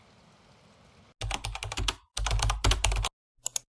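Rapid clicking in two dense bursts of about a second each, starting about one and a half seconds in, then a brief third burst near the end, after a faint hiss.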